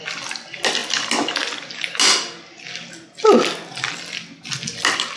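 Metal spoon stirring potato salad in a glass mixing bowl: a few short scrapes and clinks of metal against glass, the sharpest a little over one and a half seconds in.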